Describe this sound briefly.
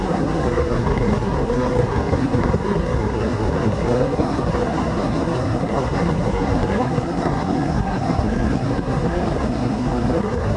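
Motorcycle engine running steadily at cruising speed, its note drifting slowly up and down, under a constant rush of wind.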